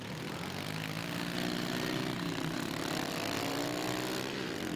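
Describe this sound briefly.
Several 110cc four-stroke youth dirt bikes with automatic clutches racing round a motocross track. Their engines rev up and fall back again and again as the riders accelerate, shift and roll off over the jumps.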